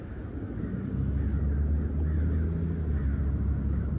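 A few short bird calls, likely crows cawing, over a steady low rumble that rises about a second in.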